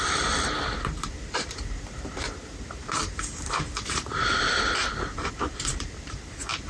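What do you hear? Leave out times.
Small scissors snipping through a tan strap, very quietly: a dozen or so scattered faint snips and clicks rather than a steady cut.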